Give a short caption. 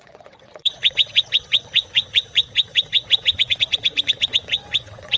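Recorded songbird giving harsh, rapid-fire 'tembakan kasar' notes: fast trains of repeated high chips in short bursts, some sliding downward in pitch.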